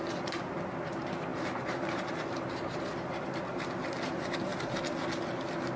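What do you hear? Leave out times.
Silicone pastry brush stroking over the crust of a freshly baked loaf of bread, a soft rubbing with many small ticks from the bristles. A faint steady hum sits underneath.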